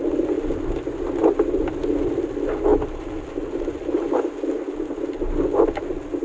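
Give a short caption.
Rain falling on a car, heard from inside the cabin.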